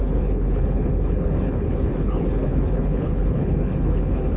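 Airbus A320-200 jet noise: a steady, even low rumble of engines and rushing air with no change in level.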